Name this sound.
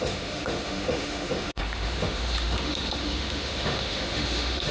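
dog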